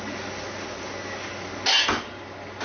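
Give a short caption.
Kitchen handling noises: a few short knocks and clicks from a spoon, plastic bowl and tray being worked at a counter while dumplings are filled.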